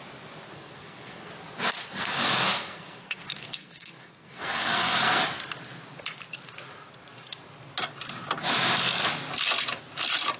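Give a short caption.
Socket ratchet wrench clicking as bolts are run in on a steering box frame brace.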